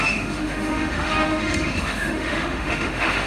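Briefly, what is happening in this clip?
Inside a Class 334 electric multiple unit while it runs: a steady low rumble and a constant hum, with irregular knocks and rattles from the carriage suspension.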